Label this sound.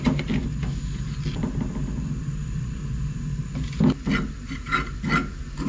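frying pan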